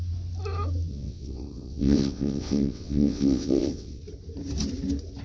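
Domestic pigeons cooing in the loft, a run of low coos starting about two seconds in, with rustling of nest-box straw as a hand reaches in.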